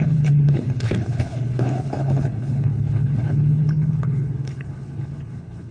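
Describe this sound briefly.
A person chewing a soft cookie close to the microphone. Low, muffled chewing comes and goes in stretches, with scattered small clicks.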